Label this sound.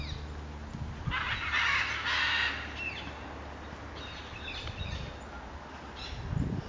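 cockatoo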